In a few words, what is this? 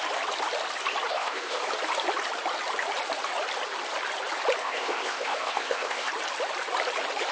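running water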